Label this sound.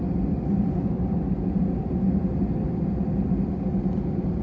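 airliner engine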